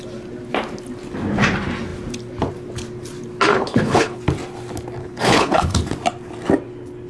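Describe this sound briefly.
Hands opening a cardboard trading-card box: separate scrapes and rustles of the lid and packaging.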